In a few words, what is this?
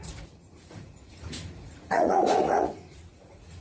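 dog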